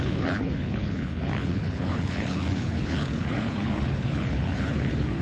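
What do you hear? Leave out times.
A full pack of motocross bikes racing together, many engines running hard and revving at once in a loud, steady mass of engine noise.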